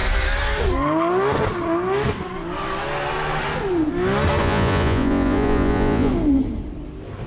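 Big-turbo 2JZ straight-six of a 1000 hp MK4 Toyota Supra revving hard, its pitch climbing and dropping several times as it goes through quick gear changes. About halfway in a high steady whistle rises over the engine for a couple of seconds, then the revs fall away and the sound fades near the end.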